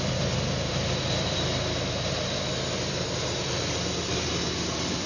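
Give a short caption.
GE diesel locomotives (an ES44AC Gevo leading an AC44CW) hauling a loaded unit coal train up the grade, their engines working under load with a steady deep drone that grows louder as they approach.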